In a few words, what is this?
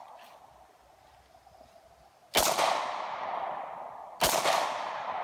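pistol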